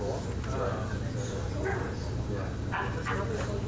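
Indistinct conversation among people in a large room, over a steady low hum, with a few short sharp sounds about three seconds in.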